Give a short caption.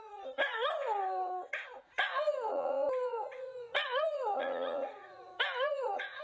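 Shiba Inu howling.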